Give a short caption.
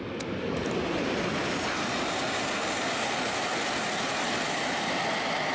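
E5 series Shinkansen passing at high speed.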